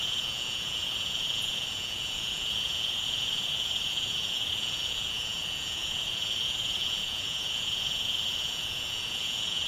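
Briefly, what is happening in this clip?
A chorus of crickets chirping in a steady, unbroken high trill.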